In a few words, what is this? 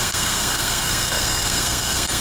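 wood stove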